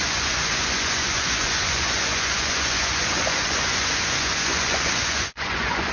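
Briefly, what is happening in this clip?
Waterfall pouring, a steady wash of water noise.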